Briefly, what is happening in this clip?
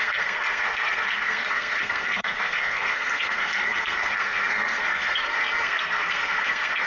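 Crowd applause, heard as played back through a television.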